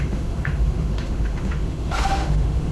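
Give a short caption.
Hot oil crackling in a frying pan, with scattered small pops and ticks over a steady low hum.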